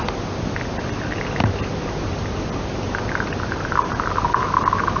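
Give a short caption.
Coffee pouring from a ceramic coffee pot into a porcelain mug.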